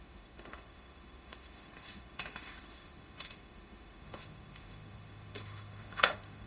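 Unboxing handling sounds: the paper wrap being peeled off a new iPhone 12 Pro Max's screen and the phone and box pieces handled, a scatter of light clicks and rustles. A sharper click comes about six seconds in.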